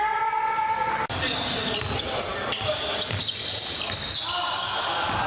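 Basketball bouncing on a gym floor during live play, with players' voices and calls echoing around the hall; one held call lasts about a second near the start.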